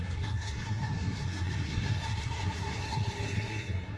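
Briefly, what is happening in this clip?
An approaching train's steady low rumble.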